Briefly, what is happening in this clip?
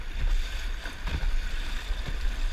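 Whitewater of a rain-swollen river rushing and splashing around a kayak running rapids, with low, uneven buffeting on the microphone.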